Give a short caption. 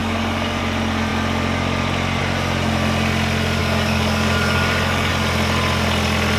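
Kubota BX2380 compact tractor's three-cylinder diesel engine running at a steady low speed as the tractor pulls forward.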